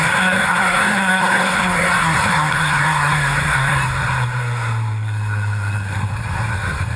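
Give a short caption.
Rotax 125 Max single-cylinder two-stroke kart engine at racing speed, heard from on board the kart: the revs climb and fall again and again as it accelerates out of corners and backs off into the next.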